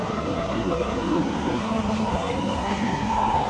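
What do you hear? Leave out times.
Kobe Municipal Subway 3000 series train braking into a station, its Hitachi GTO-VVVF inverter whining in several tones that fall steadily in pitch as it slows.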